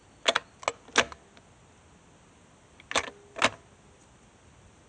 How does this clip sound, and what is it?
Sound effects > Vehicles
Pushing the gear selection fork to various positions on a gearbox (outside of the vehicle). Recorded with my phone.